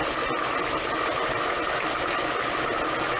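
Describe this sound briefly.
A pot of ham hocks in broth at a rolling boil, bubbling steadily under a lid set ajar.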